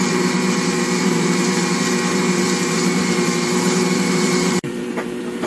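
Ankarsrum stand mixer running steadily as its roller and scraper work cookie dough in the turning stainless bowl: a steady motor hum with hiss. About five seconds in, the sound drops suddenly to a quieter hum.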